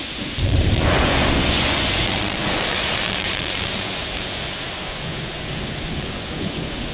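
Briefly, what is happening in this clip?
Heavy rain falling steadily on pavement and leaves.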